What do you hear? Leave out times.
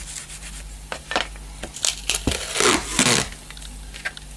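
Brown packing tape being pulled off its roll in several crackling rips.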